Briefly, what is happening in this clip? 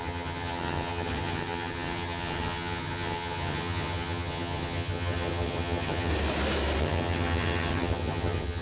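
Freight train passing through a grade crossing.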